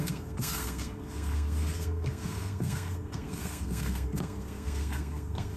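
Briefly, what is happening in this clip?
Scattered soft knocks and thumps, about a dozen at irregular intervals, over a low steady hum.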